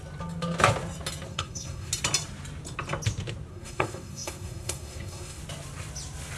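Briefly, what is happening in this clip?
Irregular clatter and knocks of a metal basin, plastic baskets and bagged food being handled and set down.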